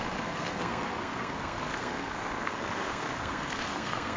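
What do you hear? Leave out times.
Steady rush of wind and sea water alongside a boat.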